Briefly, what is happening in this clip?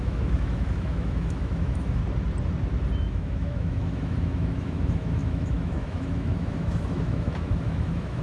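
Diesel engine of a large Cat tracked excavator running steadily.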